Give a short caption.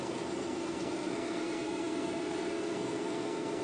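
Grasso RC 8411 refrigeration compressor unit running steadily, driven by its 120 kW electric motor: a continuous mechanical hum with steady tones.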